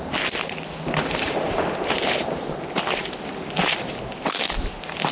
Outdoors walk on autumn leaves recorded with a zoom h6.